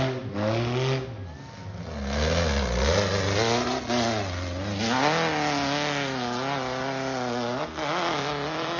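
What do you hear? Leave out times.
Off-road hill-climb buggy engine revving hard, its pitch rising and falling again and again as the two-wheel-drive buggy claws up a steep dirt hill.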